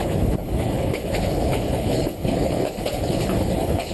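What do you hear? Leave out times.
Hershey electric train rolling along the track: a steady, loud rumble, with irregular clicks and knocks from the wheels passing over the rail.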